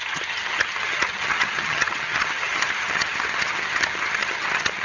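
A large theatre audience applauding, a dense wash of clapping with individual sharp claps standing out.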